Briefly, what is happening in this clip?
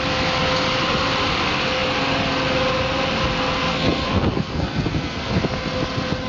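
Street-sweeper truck working along the road, its brushes and suction fan giving a steady mechanical rushing noise with a faint held whine.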